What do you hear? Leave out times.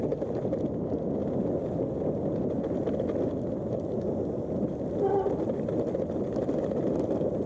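Steady wind noise on a handlebar-mounted action camera's microphone, mixed with the tyre noise of a gravel bike rolling fast on asphalt.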